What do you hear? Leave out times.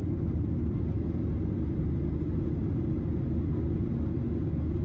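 Cabin noise inside a Boeing 737-800 climbing after takeoff. The CFM56-7B engines and the rushing air make a steady low roar, with a faint steady whine above it.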